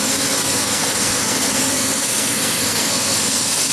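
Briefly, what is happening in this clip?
Kasry CNC plasma cutting torch hissing loudly with a thin high whine as it cuts steel tube.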